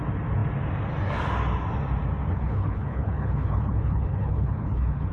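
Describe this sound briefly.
Steady road and engine rumble of a moving car, heard from inside the cabin.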